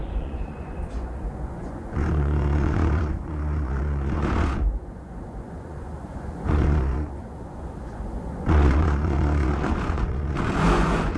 Storm Eunice from Open Window with Rattling Fluttering Roof Foil
Processed with compressor, limiter and EQ in Ableton Live 11.1, to make the sound fuller and more realistic.
In February 2022, storm Eunice blew across Europe, incl. here in the southern Limburg province of the Netherlands. Recorded from a room in a house, near a partly opened (tilted) window. A defining sound is the rattling, fluttering noise of a loosened foil underneath roof tiles.
wind, cyclone, gusts, storm-eunice, climate, open-window